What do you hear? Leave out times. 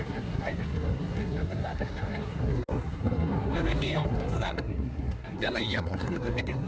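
A man talking close to the microphone over a steady low rumble of wind buffeting the microphone.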